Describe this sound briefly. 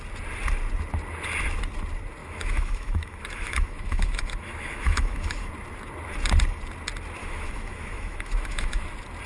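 Wind buffeting a helmet camera's microphone at speed on a mountain bike descending a rough dirt trail: a steady low rumble with frequent knocks and rattles from the bike jolting over bumps.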